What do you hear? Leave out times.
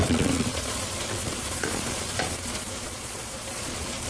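Rice cooking in a pot with a steady hiss while a wooden spoon stirs it.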